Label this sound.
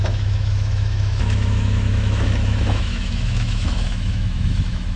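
car engine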